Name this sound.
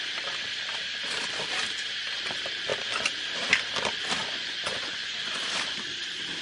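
leaf litter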